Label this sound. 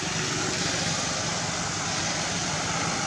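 ambient noise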